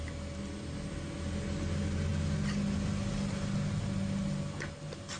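A few light, sharp clicks of the opened thermostat controller's plastic case and circuit board being handled, over a low hum that swells about halfway through and then fades.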